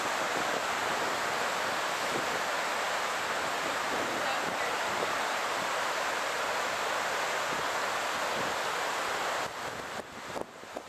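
Water cascading down the walls of the 9/11 Memorial's reflecting pool into the basin: a steady, even rush of falling water. Near the end it drops away and turns uneven.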